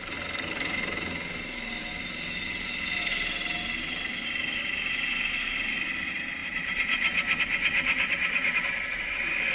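Jet Mini wood lathe spinning a green-wood goblet while a gouge cuts it: a steady scraping hiss, which turns into a rapid pulsing scrape of about six strokes a second for the last three seconds.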